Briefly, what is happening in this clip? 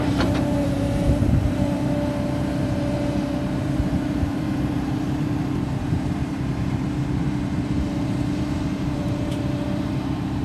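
Compact crawler excavator's diesel engine running steadily, with a higher whining tone from the hydraulics that shifts as the boom and bucket are raised and lowered.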